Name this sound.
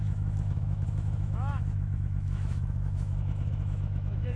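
snowmobile engine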